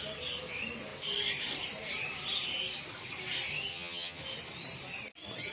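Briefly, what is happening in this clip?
Many caged canaries chirping and singing at once, a dense stream of short high chirps and trills.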